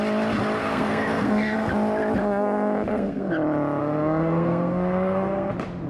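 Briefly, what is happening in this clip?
Modified car engines accelerating hard, one after another, each revving up in pitch and dropping at gear changes; one car's pitch rises and falls as it goes by.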